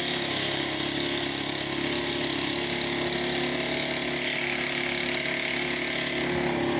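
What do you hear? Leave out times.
A small motorcycle engine running steadily, belt-driving an air compressor pump mounted on its tank.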